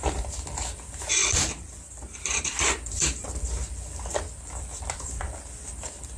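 Leather glove lace being threaded and pulled through the lacing holes of a baseball glove's web: scattered short rustles and scrapes of leather on leather, the loudest about a second in.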